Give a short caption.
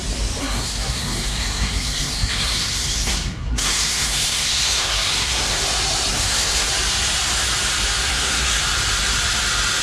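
Handheld plasma cutter cutting through a steel panel: a steady, loud hiss of the arc and air jet.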